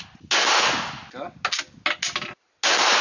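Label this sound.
pistol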